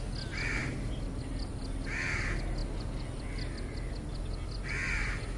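A crow cawing four times, short harsh calls spaced one to three seconds apart.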